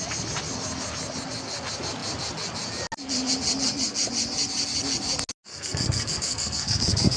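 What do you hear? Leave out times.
Cicadas singing in pine trees.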